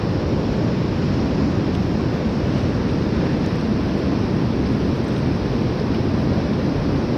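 Whitewater rapids rushing, a steady loud noise of churning water heard close up from a kayak in the current.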